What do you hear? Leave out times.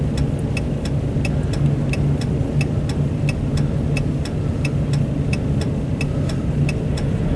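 Empty autorack freight cars rolling past on the track.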